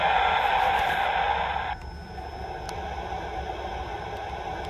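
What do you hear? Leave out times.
Hissing from the onboard sound system of a stationary MTH O-gauge C&O M1-A steam-turbine locomotive model.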